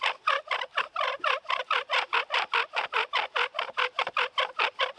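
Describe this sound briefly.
Bow drill worked fast to raise an ember.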